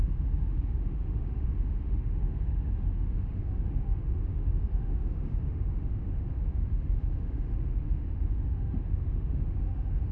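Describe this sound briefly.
Steady low rumble of harbour ambience with wind buffeting the microphone, over a faint steady machinery hum.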